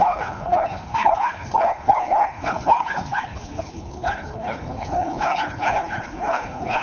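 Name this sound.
dog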